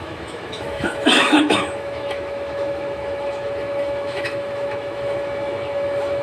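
A person coughs, a quick cluster of three or four sharp coughs about a second in, over a steady background hum.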